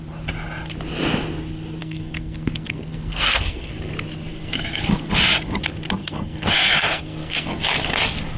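Cordless drill run in about four short bursts against the frame of a dog-house wall panel, the longest near the end, with small clicks of handling in between.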